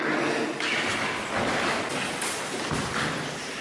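Rustling of cotton aikido uniforms and hakama, with bare feet shifting on foam mats as two people work a partner technique. A soft thud comes about three seconds in.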